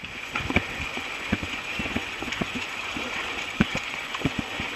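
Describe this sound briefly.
Mountain bike rattling and knocking over rough sandy ground.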